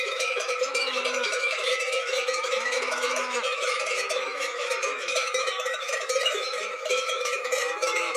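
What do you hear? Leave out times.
Many cow bells on a moving herd of cattle clanking and ringing without a break, with cattle lowing again and again over the bells.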